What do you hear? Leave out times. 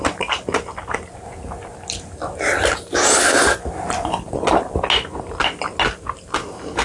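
Close-miked eating sounds of a man eating Spam curry rice: soft, irregular chewing and mouth clicks.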